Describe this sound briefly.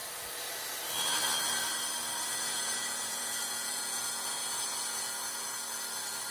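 Festool plunge-cut track saw running along its guide rail, cutting through a stone countertop slab.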